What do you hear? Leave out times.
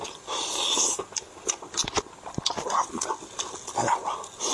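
Close-miked eating: lips sucking and smacking on saucy chicken pieces pulled off the bone, with chewing and many wet mouth clicks and slurps.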